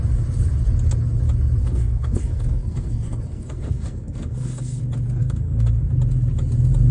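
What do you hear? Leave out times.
Gasoline Ford Ranger pickup being driven, heard from inside the cab: a steady low engine hum with road noise.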